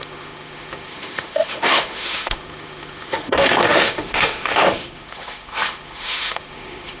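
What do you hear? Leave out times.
Handling noise: scattered rustles, scrapes and small clicks.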